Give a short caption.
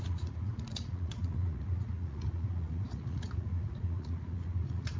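A small folded paper sheet of temporary tattoos being unfolded by hand: scattered, irregular crinkles and crackles of paper, over a steady low hum.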